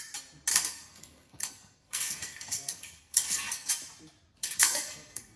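Épée blades clashing: a run of sharp metallic clicks and clinks, with two longer stretches of steel grating along steel between them. The loudest clash comes about four and a half seconds in.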